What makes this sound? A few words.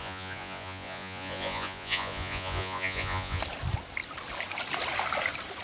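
river water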